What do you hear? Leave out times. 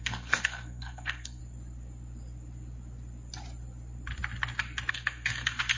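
Computer keyboard keys being pressed in bursts.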